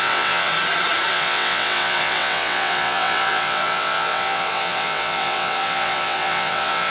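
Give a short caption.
Handheld heat gun running steadily, blowing hot air across wet acrylic paint on a canvas: a constant rush of air with a steady high whine from its fan motor.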